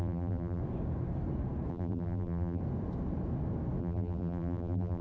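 Steady cabin noise inside an Airbus A380: an even, unbroken rush with most of its weight in the low end.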